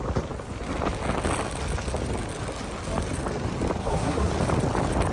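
Strong, gusty wind buffeting the microphone, a loud steady rush with irregular buffets.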